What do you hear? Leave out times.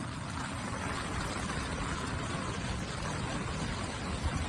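Steady rushing noise of wind and water over a flooded road.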